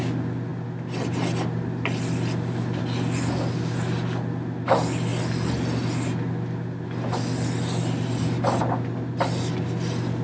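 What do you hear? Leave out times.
Rubbing and scraping against a large paper sheet hanging on the wall, with scattered sharp taps, over a steady low room hum.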